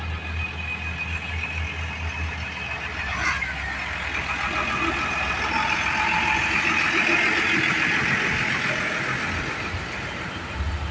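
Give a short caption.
A line of large farm tractors driving past one after another, their diesel engines running and tyres rolling on tarmac, swelling louder as each one draws close and fading as it moves away.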